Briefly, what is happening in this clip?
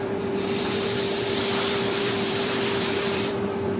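Charcoal stick rubbing across paper in three long hissing strokes with short pauses between, over a steady hum.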